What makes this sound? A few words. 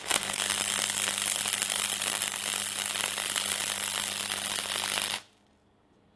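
welding arc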